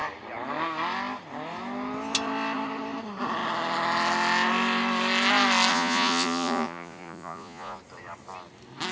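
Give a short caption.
Rally car engine revving hard on a snowy sprint stage.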